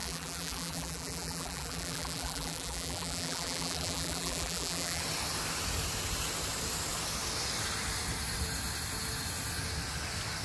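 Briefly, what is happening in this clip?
Steady hiss of a water jet from a battery-powered sprayer spraying onto solar panels, with a steady low hum underneath.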